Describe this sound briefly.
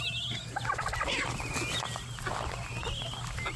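A rooster crowing.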